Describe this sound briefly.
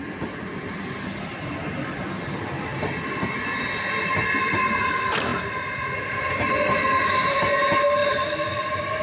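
LNER Azuma high-speed train pulling away and accelerating past, its traction motors whining, one tone rising in pitch. Its wheels click over the track.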